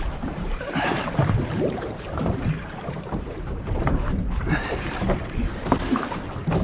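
Choppy sea water slapping and sloshing against a small boat's hull, with irregular small knocks and wind buffeting the microphone.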